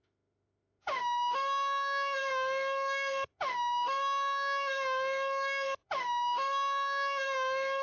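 Handheld canned air horn giving three loud blasts in quick succession, each about two and a half seconds long and separated by a split-second gap. Each blast opens with a quick drop in pitch before settling into a steady blare; the first starts about half a second in and the last is still sounding at the end.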